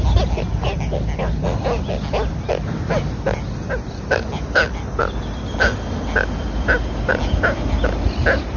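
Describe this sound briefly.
A small catfish croaking in the hand after being pulled from the water.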